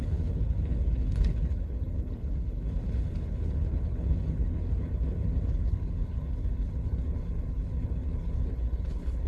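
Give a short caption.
Mercedes-Benz A-Class car driving, heard from inside the cabin: a steady low engine and road rumble with a few light clicks and knocks.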